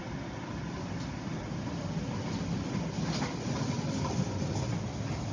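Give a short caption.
Electric Tyne and Wear Metrocar pair running into the platform and passing close by as it slows, wheels rumbling steadily on the rails.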